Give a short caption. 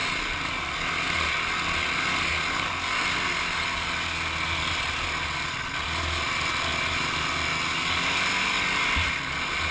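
ATV (quad) engine running steadily while the quad rides over a rough dirt trail.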